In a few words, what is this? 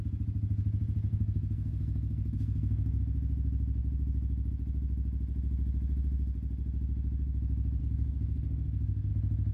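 motorcycle exhaust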